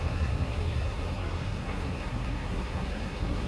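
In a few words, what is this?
bus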